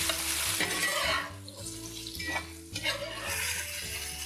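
Sliced vegetables sizzling in oil in a cast-iron pan on high heat, stirred and tossed with a spatula. The sizzle dips briefly about halfway through, then picks up again.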